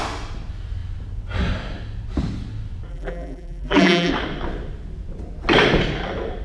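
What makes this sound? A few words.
barbell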